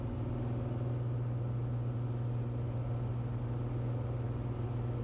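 Cessna 182T's Lycoming IO-540 six-cylinder engine and propeller droning steadily at cruise power in level flight: a deep, even hum.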